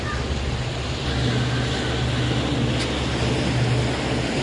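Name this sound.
motorboat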